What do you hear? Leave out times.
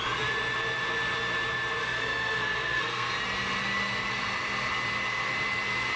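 Electric mixer beating cookie dough.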